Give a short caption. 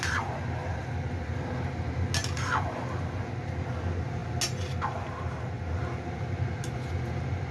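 A pan of dumplings boiling on a gas hob with a steady low rumble.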